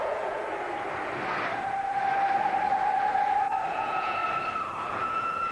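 Basketball game noise in a high school gym: a steady wash of crowd and court sound, with a few held tones, a lower one about one and a half seconds in giving way to two higher ones near the end.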